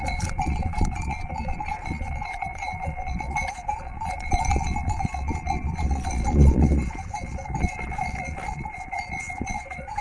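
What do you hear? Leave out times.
Flock of Merinolandschaf sheep at pasture, with a steady wavering tone throughout.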